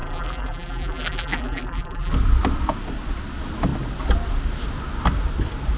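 Scattered light clicks and knocks of a plastic solar security light housing being hooked onto its mounting bracket on a wooden fence post, over a steady low rumble.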